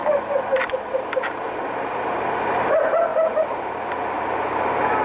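Film soundtrack playing through a 16 mm projector's speaker, with no dialogue. A run of short pitched tones steps down in pitch, another cluster comes about three seconds in, and held tones sound near the end.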